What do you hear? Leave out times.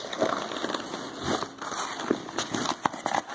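Nylon backpack fabric rustling and crinkling as it is handled and its pockets are pulled open, with scattered sharp clicks.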